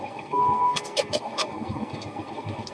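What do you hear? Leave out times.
RepRap 3D printer running a print.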